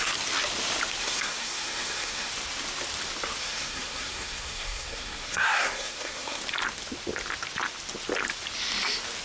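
A man drinking from a can: small clicks, swallows and rustles of a down jacket over a steady background hiss, with one short loud hissing burst about five and a half seconds in.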